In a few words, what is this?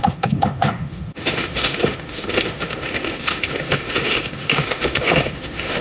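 knocking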